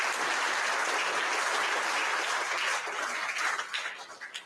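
Audience applauding, dying away near the end to a few scattered claps.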